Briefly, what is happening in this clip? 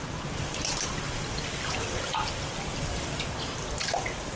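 Water dripping.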